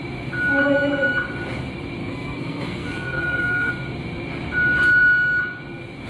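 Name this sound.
medical alarm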